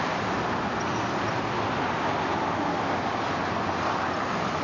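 Steady road and engine noise of a car driving, heard from inside the moving car.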